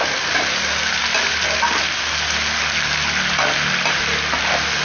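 Chopped onions sizzling steadily in hot ghee in a metal frying pan, with a metal spatula scraping and clicking against the pan several times as they are stirred. The onions are at the stage of being lightly browned.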